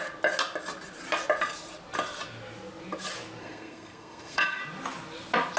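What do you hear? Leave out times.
A wooden-handled spatula scraping and knocking against the inside of a small metal pot as melted chocolate is scraped out: a run of irregular clinks and scrapes, the sharper knocks ringing briefly.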